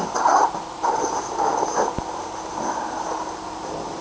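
A man's breathing close to the microphone, in soft irregular swells, with a single faint click about two seconds in.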